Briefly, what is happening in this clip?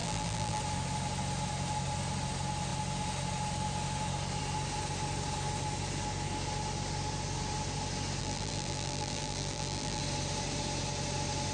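A 1958 Cessna 172's six-cylinder Continental O-300 engine and propeller running steadily, heard inside the cabin in a spiral descent.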